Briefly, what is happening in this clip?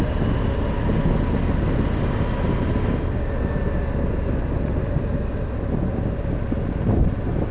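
Motorcycle riding at road speed: the engine runs under a steady rush of wind on the microphone.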